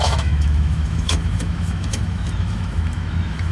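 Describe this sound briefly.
Hands working fuel-line fittings and hoses under a diesel pickup.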